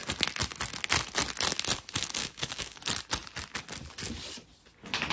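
Crinkling and rustling of a silver polishing cloth being handled: a dense crackle that fades about four and a half seconds in, then a brief rustle near the end.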